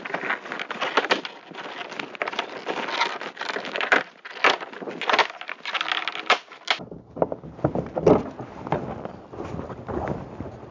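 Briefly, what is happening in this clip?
Plastic interior trim of a car's rear door being pried off with a trim tool: a run of clicks and crackling of plastic and clips being worked loose, with handling rustle.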